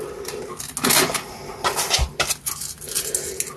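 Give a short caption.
Several short, scattered ripping and peeling sounds from a strip of self-adhesive velcro being pulled apart and peeled by hand.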